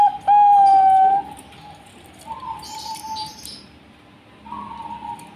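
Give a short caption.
Zebra dove (Bangkok-bred perkutut) singing.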